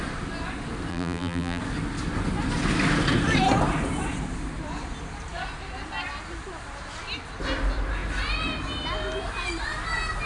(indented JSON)
{
  "title": "duisburg, zechengelände, tunnelrutsche",
  "description": "tunnelrutsche zwischen den ehemaligen lagerbehältern auf dem duisburger zechengelände. donnernde metallresonanzen, fahrtwind, johlende und kreischende stimmen, ausrufe zweier türkischer jugendlicher\nsoundmap nrw\nsocial ambiences/ listen to the people - in & outdoor nearfield recordings",
  "latitude": "51.48",
  "longitude": "6.78",
  "altitude": "32",
  "timezone": "GMT+1"
}